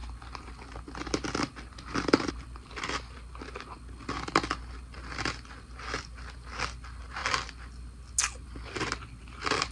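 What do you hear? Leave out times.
A person biting and chewing ice dumplings.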